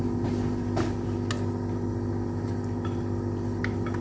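A spoon stirring yogurt thinned with water in a glass bowl: soft, wet squishing with a few faint taps of the spoon against the glass, over a steady low hum.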